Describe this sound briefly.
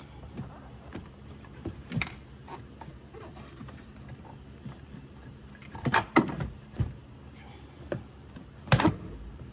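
Irregular knocks and clunks as a car battery is handled and shifted in its tray.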